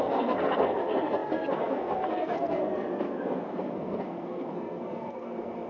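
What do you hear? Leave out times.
Akechi Railway diesel railcar (Akechi 102) slowing into a station.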